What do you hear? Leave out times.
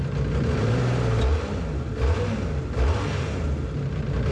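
Yamaha WaveRunner engine with a newly fitted Riva aftermarket air intake, started up and run for a test.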